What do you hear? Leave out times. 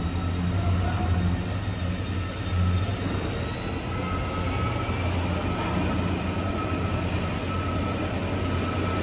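New York City subway train running through the station.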